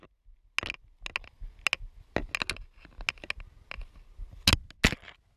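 Irregular sharp clicks and knocks from fly-fishing pincers bouncing against the GoPro Hero4 case, about a dozen taps, the loudest a little before the end.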